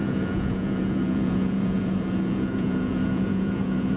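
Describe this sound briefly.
Passenger-aircraft engines heard from inside the cabin during takeoff and climb: a steady, loud drone with a low hum and a fainter high tone.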